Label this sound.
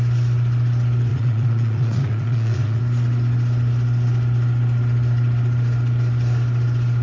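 machine hum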